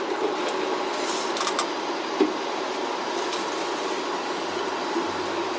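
Running noise of a Skyrail rope-driven suspended car heard from inside the cabin as it travels along its track: a steady rumble and hum with a few brief light clicks.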